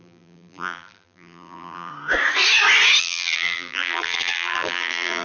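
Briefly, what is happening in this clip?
Cats yowling and screeching in a fight. There are two short yowls.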